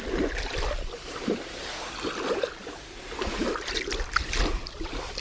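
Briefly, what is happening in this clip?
Shallow shoreline water splashing and lapping around a carp being held in it for release, in irregular splashes as the fish moves and small waves wash in.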